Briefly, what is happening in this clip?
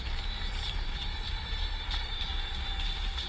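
Touring motorcycle riding at road speed, heard from a helmet camera: steady wind rush and low buffeting over the engine and tyre noise.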